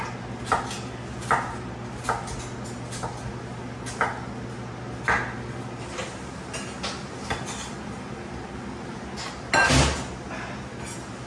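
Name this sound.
knife chopping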